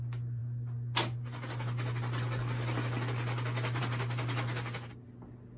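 A brass door knob turned and the door latch clicking as a door opens, with a sharp click about a second in, followed by a few seconds of rustling noise that stops suddenly near the end. A steady low hum runs underneath.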